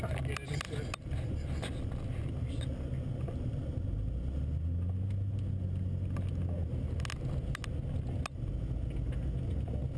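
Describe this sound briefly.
Buick LeSabre's engine revving hard inside the cabin while pushing through deep snow.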